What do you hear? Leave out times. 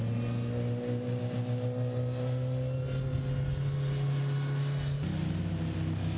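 Sport motorcycle engines running hard as the bikes ride through curves.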